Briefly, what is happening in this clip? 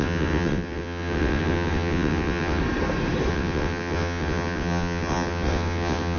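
Mixed freight train cars, covered hoppers and loaded flatcars, rolling steadily past on steel wheels over the rails: a continuous, mostly low-pitched rolling noise.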